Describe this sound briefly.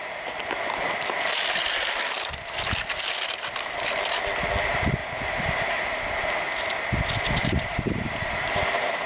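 Dry palmetto frond rustling and crackling as it is handled.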